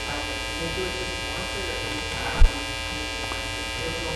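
Steady electrical mains hum on the recording, with a faint, distant voice of an audience member asking a question off the microphone. A brief low thump comes about halfway through.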